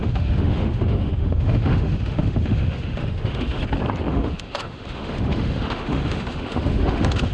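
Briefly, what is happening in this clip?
Wind rushing over an action camera's microphone as a mountain bike rolls down a rocky dirt trail, with the tyres crunching over gravel.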